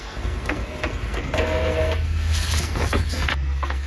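Inkjet printer printing: scattered clicks from the print head and paper feed, with a steady motor hum that starts about one and a half seconds in and a short higher whine at its start.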